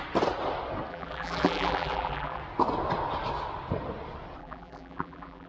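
Tennis ball struck back and forth in a rally, about one hit every second and a quarter, each crack echoing under an air-supported dome. The later hits are fainter.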